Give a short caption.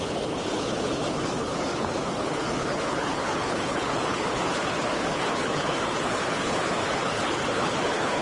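Fast mountain stream rushing over boulders.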